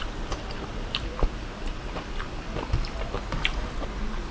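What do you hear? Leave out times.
Close-up wet chewing and mouth clicks from a hand-fed mouthful of kangkong (water spinach) adobo and rice.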